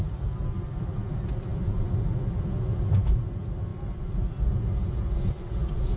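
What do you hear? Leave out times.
Steady low rumble of road and engine noise heard from inside a moving car's cabin.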